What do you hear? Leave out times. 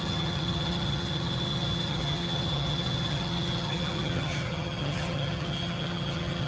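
Tractor diesel engine running steadily under load while pulling a harrow, heard from inside the cab.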